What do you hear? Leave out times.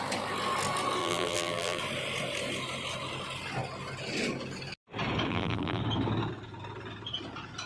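Diesel engines of a JCB 3DX backhoe loader and a farm tractor running steadily, with metallic rattling, clanking and scraping from the loader working soil into a tractor trolley.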